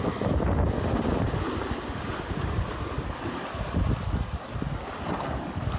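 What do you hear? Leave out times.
Sea surf washing and breaking against shoreline rocks, with wind buffeting the microphone in low gusts.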